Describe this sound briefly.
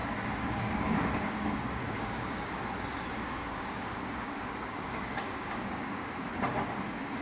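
Rotopress rotary-drum garbage truck running steadily while bulky waste is loaded into it.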